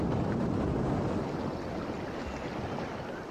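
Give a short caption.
Steady rushing noise of water and wind from a small boat out at sea, slowly fading.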